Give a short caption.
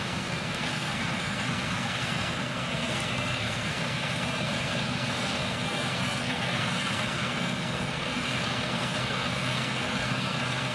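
Claas Jaguar 970 forage harvester's MAN V8 engine running under full load while its chopper cuts maize, a steady deep drone under a dense, hissing rush, mixed with the tractor pulling the trailer alongside.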